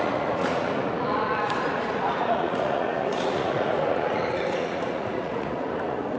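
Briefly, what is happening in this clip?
Badminton rackets hitting a shuttlecock in rallies: a string of sharp pops at irregular intervals. Players' voices and chatter echo around the large sports hall.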